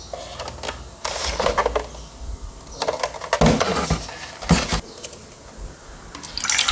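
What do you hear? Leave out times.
Hard plastic parts of a small desktop air cooler being handled and fitted together: scattered clicks, knocks and rubbing of the grille, housing and tank lid.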